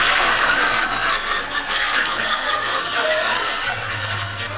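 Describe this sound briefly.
Shrill, cackling ghost-style laughter: a rapid run of short 'hi-hi-hi' pulses.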